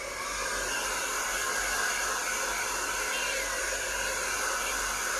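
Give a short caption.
Handheld hair dryer blowing steadily while drying a wet kitten's fur, its level dipping briefly a couple of times as it is moved about.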